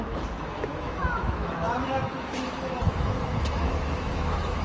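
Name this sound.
engine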